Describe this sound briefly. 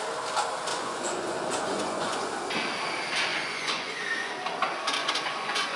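Car assembly-line factory noise: a steady mechanical hum with scattered metallic clicks, knocks and clinks of tools and parts being handled.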